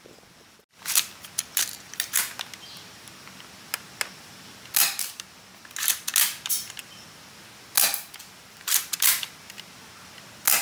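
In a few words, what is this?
airsoft pistol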